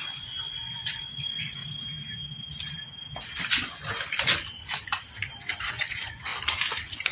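Steady high-pitched drone of an outdoor insect chorus, with short scattered clicks and scuffs from about halfway through.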